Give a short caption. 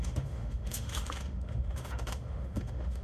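Cash envelope binder being handled and opened, its clear plastic envelope pages turned over on a desk: a run of light clicks, taps and rustles.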